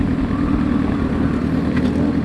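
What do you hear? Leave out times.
Suzuki GSX-R750 inline-four with an open exhaust running steadily at low, idle-like revs, with no revving.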